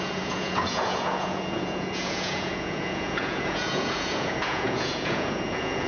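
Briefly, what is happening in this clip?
FORMA CNC 180 automatic cross-cut saw running: a steady machine whine with repeated short hissing bursts as the blade cuts through the wooden boards.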